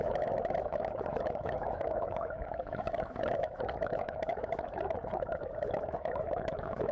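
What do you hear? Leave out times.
Underwater sound picked up by a submerged action camera.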